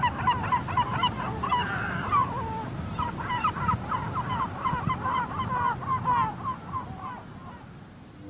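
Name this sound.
waterbird flock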